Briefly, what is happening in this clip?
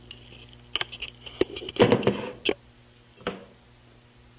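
Drinking glasses of water being handled and set down on a hard table.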